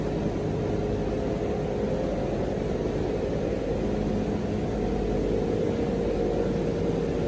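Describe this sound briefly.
QD-600SA copper wire granulator and separator line running while processing scrap wire: a steady machine drone with a hum of several steady tones.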